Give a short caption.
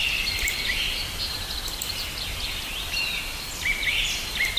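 Birds chirping in the background: short, scattered chirps, some rising in pitch, over a low steady hum.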